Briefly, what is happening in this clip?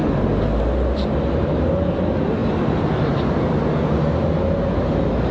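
Steady street traffic noise, with car engines running and cars passing.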